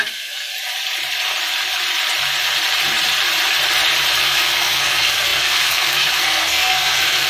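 Rui fish and spice paste sizzling steadily in a wok. The sound drops away just after the start and builds back up over the next two seconds.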